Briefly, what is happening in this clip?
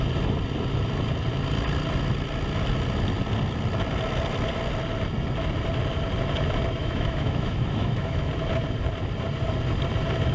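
Harley-Davidson motorcycle's V-twin engine running at a steady cruise under way, with a rush of wind and road noise over it.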